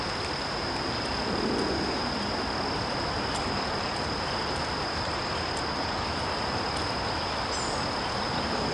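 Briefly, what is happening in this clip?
Outdoor ambience: a steady high-pitched insect drone over a constant background hiss.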